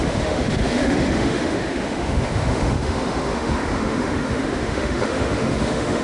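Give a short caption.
Small waves breaking and washing up a sandy beach, with wind rumbling on the microphone.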